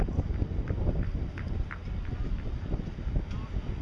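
Wind buffeting the microphone in a steady low rumble, with indistinct crowd voices and scattered brief high chirps in the background.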